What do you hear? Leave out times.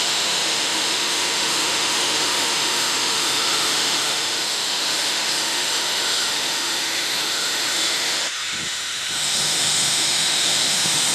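Angle grinder with an abrasive disc sanding and shaping a wooden handle block: a steady high motor whine with grinding hiss.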